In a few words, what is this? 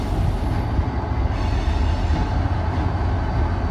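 diesel locomotive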